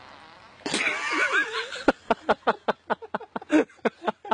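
Loud laughter. A high, squealing burst comes about a second in, then from about two seconds in it breaks into quick bursts of about four to five a second.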